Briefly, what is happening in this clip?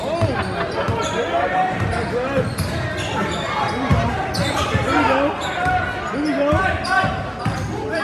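Basketball dribbled repeatedly on a hardwood gym floor, the bounces echoing in a large hall, under the chatter and shouts of players and spectators.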